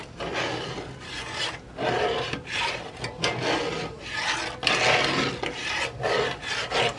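Slotted metal spatula scraping across the bottom of a cast-iron skillet as it stirs a thin gravy, in repeated strokes about two a second.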